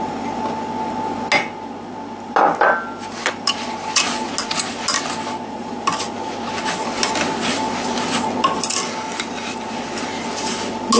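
A black-coated whisk stirring flour, sugar and egg in a stainless steel saucepan, knocking and scraping against the pot in quick irregular clicks, with one louder knock about two and a half seconds in.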